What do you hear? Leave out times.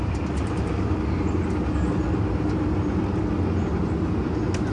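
Steady low mechanical rumble with a held hum, like an engine running.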